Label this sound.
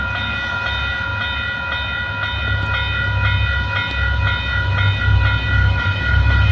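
level crossing bell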